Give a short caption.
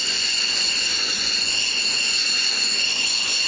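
The X-47B's Pratt & Whitney F100 turbofan running at low power on deck.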